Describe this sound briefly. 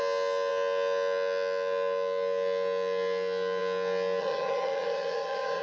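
Federal Signal Thunderbolt 1003 rotating siren sounding a steady alert tone, its loudness swelling and dipping slightly as the horn turns.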